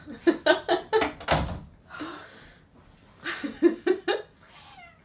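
Laughter in short bursts, with a single door knock or thud about a second in, then more laughing a couple of seconds later.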